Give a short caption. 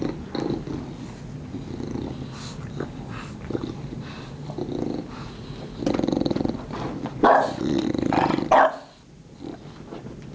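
English bulldogs growling at each other in a rough tussle: a continuous low rumbling growl.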